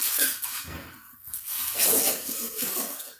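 Clear plastic wrapping crinkling and rustling in irregular bursts as it is handled and put down on the table.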